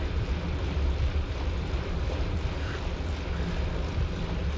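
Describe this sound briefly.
Steady deep wind rumble on the microphone with road noise, from the camera moving along a paved lane.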